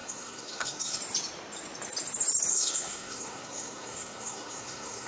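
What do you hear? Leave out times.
Indian palm squirrel giving its high-pitched chirping call.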